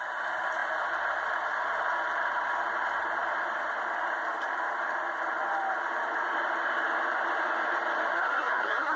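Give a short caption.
Red Arrows' BAE Hawk jets flying over in formation.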